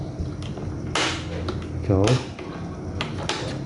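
Sharp clicks from an electric scooter's handlebar switches, plus one short sound falling in pitch about two seconds in.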